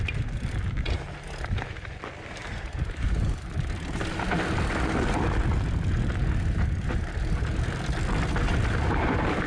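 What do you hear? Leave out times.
Trek Roscoe 8 hardtail mountain bike rolling down a loose dirt and gravel trail, its tyres crunching over the gravel with a few sharp ticks.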